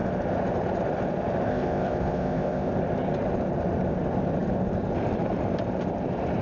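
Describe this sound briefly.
Steady vehicle rumble mixed with wind noise on the microphone, with a few faint knocks.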